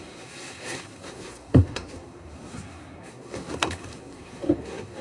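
Heavy Veteran Lynx electric unicycle being handled and laid on its side: one sharp, loud thud about one and a half seconds in, then a few lighter knocks and clunks.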